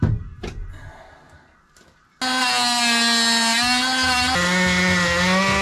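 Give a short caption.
A hand-held power tool buzzing loudly as it cuts away fiberglass engine bunks in a boat's hull.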